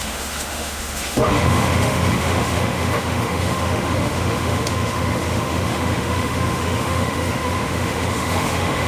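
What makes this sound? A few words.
rice cake extruder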